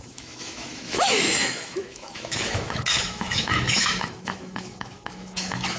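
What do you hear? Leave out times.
A fork clinking and scraping against a plate of food in irregular bursts, with a few louder clatters scattered through.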